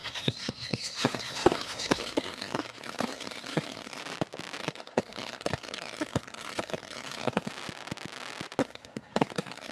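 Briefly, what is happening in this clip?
A 100-shot angled firework barrage firing in rapid succession: a dense, fast run of launch reports and bursting stars.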